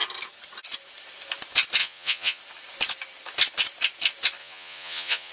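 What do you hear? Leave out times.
A kitchen knife chopping an onion into large chunks on a cutting board.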